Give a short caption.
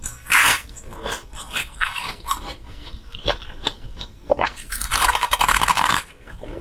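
Close-miked biting and crunching of molded colored ice, with chewing in between: runs of sharp cracks and several longer stretches of dense crunching.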